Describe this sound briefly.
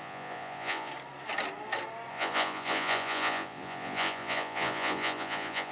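Hitachi EX120 hydraulic excavator digging earth: its engine and hydraulics run with a steady whine under frequent sharp clanks and knocks.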